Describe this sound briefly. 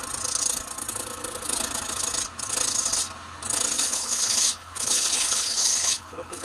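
Wood lathe turning a log while a hand-held chisel cuts into it: a rough, hissing scrape over the motor's steady low hum, swelling and easing as the tool is worked.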